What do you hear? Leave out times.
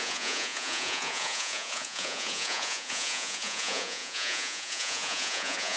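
Plastic masking film and masking paper being pulled off a truck bed, crinkling and tearing in a dense, continuous crackle of rustles.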